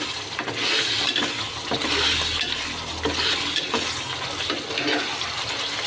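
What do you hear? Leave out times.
Spice paste thinned with tamarind water sizzling and bubbling in a wok, while a metal spoon stirs it and scrapes against the pan in quick, repeated strokes.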